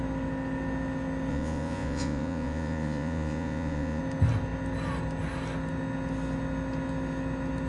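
Steady hum of a powered-up Daewoo Lynx 200B CNC turning center while its tailstock quill retracts. A light click comes about two seconds in and a single thump about halfway through.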